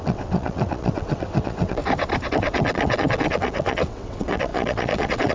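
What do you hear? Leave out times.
Knife blade shaving thin curls off a dry wooden stick braced on a stone, making tinder for a fire: rapid repeated scraping strokes.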